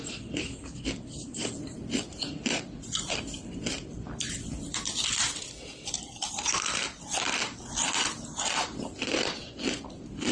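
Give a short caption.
Hard charcoal being bitten and chewed, close to the microphone: dense, sharp crunching as the chunks break and grind between the teeth.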